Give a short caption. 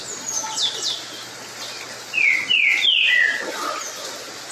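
Young brown-plumaged double-collared seedeater (coleiro) calling.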